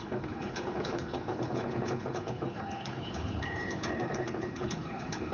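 Miniature train running, heard from aboard its open passenger cars: a steady rumble and rattle with irregular clicking of the wheels and cars. A faint high squeal sounds briefly about two-thirds of the way in.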